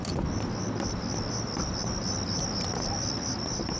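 Crickets chirping in a steady, quick pulse, with a few light knocks scattered through it.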